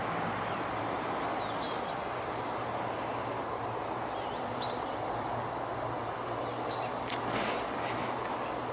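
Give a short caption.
Steady, high-pitched trilling of insects over a constant background hiss, with a few brief chirps scattered through.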